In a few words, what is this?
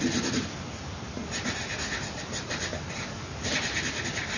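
colored pencil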